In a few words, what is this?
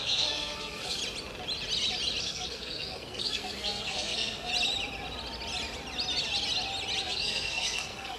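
birds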